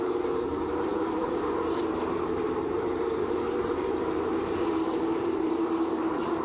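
A field of stock cars racing around a short oval: their V8 engines blend into one steady, loud drone.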